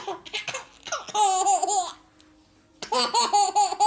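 A baby laughing hard in two long high-pitched bouts, about a second in and again near the end, with shorter laughs at the start.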